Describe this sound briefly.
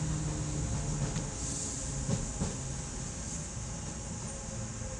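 Docklands Light Railway train running along the track, heard from inside the front car: a steady rumble with a faint whine, and a few short knocks from the wheels over rail joints.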